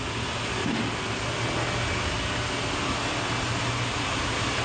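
Steady whirring machine noise with a low hum underneath, the running background of a heat-press workshop.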